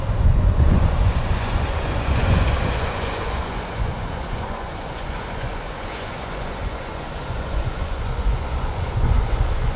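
Wind buffeting the microphone with a gusty low rumble, over a steady rush of moving water at a lake. The wind grows stronger near the end.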